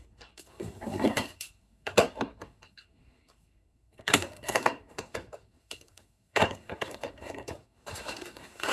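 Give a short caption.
Hand tools being packed back into a toolbox one after another: irregular knocks, clunks and metal clattering as each tool is set down among the others.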